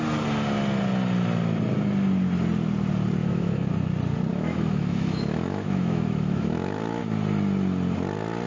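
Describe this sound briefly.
Honda Scoopy scooter's single-cylinder four-stroke engine revved several times through an SKR aftermarket daily-use muffler, the pitch climbing and dropping back with each blip.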